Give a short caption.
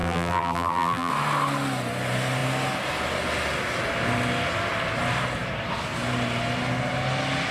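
Classic Škoda saloon driven hard through a cone slalom: the engine revs rise and fall between turns, and the tyres squeal in a wavering tone through much of the run.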